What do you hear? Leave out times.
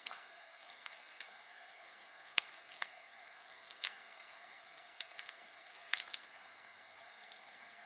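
Budgie chewing and shredding a balsa wood chip with her beak: irregular crisp snips and crackles of splintering wood fibres, coming in quick clusters with short pauses between them.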